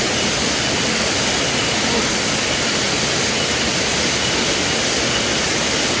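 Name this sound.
background noise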